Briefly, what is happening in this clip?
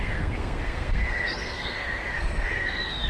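Birds calling and chirping over a faint steady background, with scattered short calls throughout.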